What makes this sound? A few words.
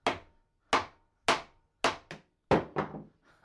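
mallet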